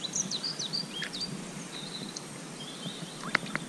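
Small songbirds chirping, short high whistled notes through the first two seconds and again about three seconds in, over a faint steady outdoor hiss. A single sharp click sounds about three and a half seconds in.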